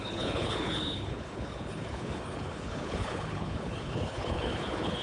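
Heavy road traffic heard from the open window of a moving city bus: engines and tyres running on, other buses and vehicles passing close by. A thin high squeal sounds briefly near the start and again near the end.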